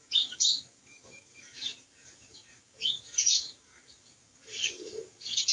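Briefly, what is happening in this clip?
Small birds chirping.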